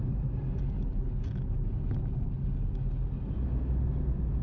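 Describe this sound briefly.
Steady low rumble of a car's engine and tyres heard from inside the cabin while driving along a highway, with a few faint ticks.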